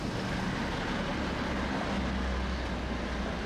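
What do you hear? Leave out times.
Heavy diesel engine running as a four-axle dump truck creeps forward over a loose gravel roadbed.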